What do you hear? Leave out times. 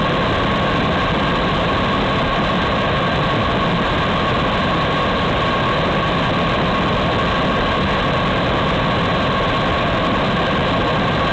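LandSpace rocket engine with a niobium alloy nozzle firing steadily on a test stand: a loud, unbroken rushing noise with a steady high tone running through it.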